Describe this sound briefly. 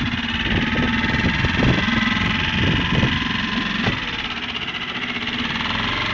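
Mercury 3.5 hp four-stroke outboard motor running under way.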